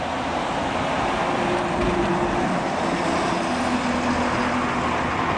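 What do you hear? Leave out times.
Road traffic noise: vehicles running and passing with a steady engine hum, changing abruptly a few times where separate shots are joined.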